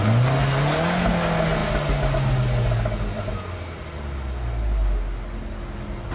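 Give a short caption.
Zotye T600's 1.5-litre turbocharged four-cylinder engine idling and being blipped several times, each rev rising quickly and sinking back to idle more slowly.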